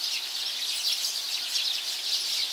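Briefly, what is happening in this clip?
A flock of Eurasian tree sparrows chattering, many short chirps overlapping into a continuous din.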